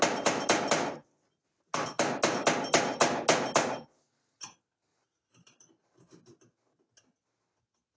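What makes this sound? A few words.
pliers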